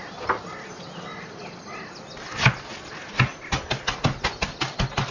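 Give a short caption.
Plastic bag of chopped spinach being squeezed and kneaded by hand: a quick run of sharp crinkling crackles.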